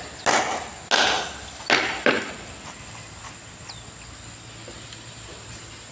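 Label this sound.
hammer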